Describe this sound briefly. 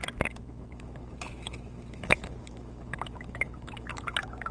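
Water gurgling and sloshing around a camera held underwater in a shallow river, with scattered crackles and clicks.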